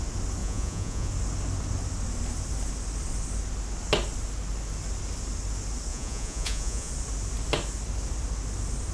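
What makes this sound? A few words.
paintbrush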